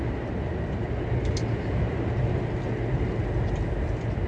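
Steady low drone of a truck's diesel engine and road noise, heard inside the cab while driving.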